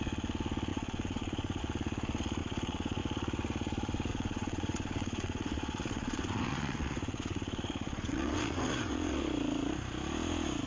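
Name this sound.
dirt bike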